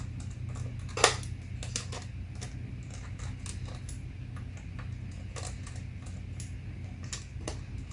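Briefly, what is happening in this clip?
Scattered light clicks and taps of a plastic laptop palm rest and keyboard assembly being handled and turned over, a few sharper knocks among them, over a steady low hum.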